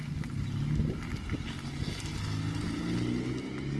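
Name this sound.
car exhaust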